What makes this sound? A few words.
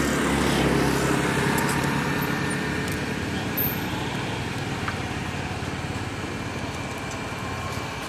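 motor vehicle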